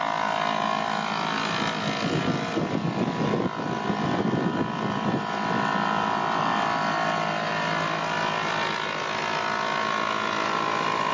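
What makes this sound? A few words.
aircraft engine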